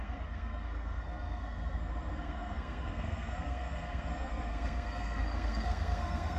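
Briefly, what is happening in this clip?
A West Coast Railways diesel locomotive hauling the Northern Belle coaches slowly past.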